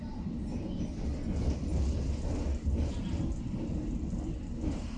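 London Underground District line train running, heard from inside the carriage: a steady low rumble of wheels on rail and running gear.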